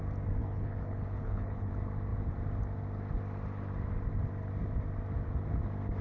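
A boat's engine running steadily at an even speed, with a single sharp knock near the end.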